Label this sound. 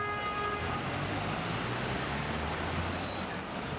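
car horn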